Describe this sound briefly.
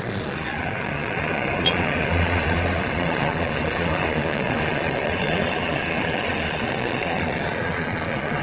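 Handheld butane canister gas torch burning with a steady hiss while heating the copper pipe joints of an air-conditioner outdoor unit.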